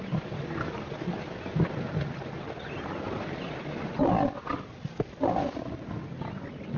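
A lioness growling in short rough bursts over a steady low background hiss. The loudest growl comes about four seconds in, with a few softer ones around it.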